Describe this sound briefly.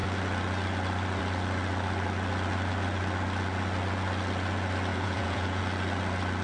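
Fendt Favorit 824's six-cylinder diesel working under plough load through an open exhaust stack.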